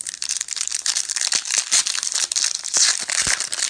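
Foil wrapper of a trading-card pack being torn open and crinkled by hand: a dense crackling that is loudest about three seconds in, with a low knock shortly after.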